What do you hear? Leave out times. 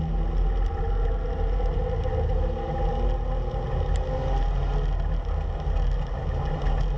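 Race car engine running hard, heard from inside the stripped, roll-caged cockpit, its pitch climbing and levelling off several times as the throttle is worked. Short knocks and rattles come through over it.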